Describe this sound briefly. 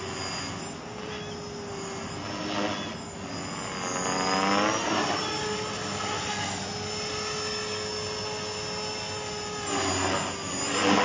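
Align T-Rex 450 Sport electric RC helicopter in flight: a steady whine from the motor and rotor blades.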